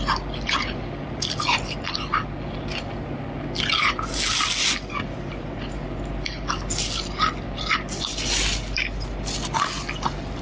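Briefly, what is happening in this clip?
Freezer frost crunching as a person bites and chews it, in irregular sharp crunches.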